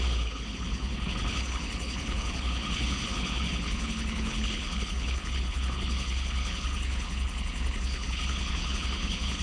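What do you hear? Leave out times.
Xenon gyrocopter's piston engine and pusher propeller running at a steady note under heavy wind buffeting on the microphone.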